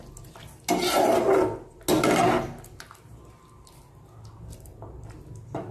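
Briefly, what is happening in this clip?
A spatula scraping and stirring through thick soyabean and potato curry in a pan, mixing in the garam masala just added.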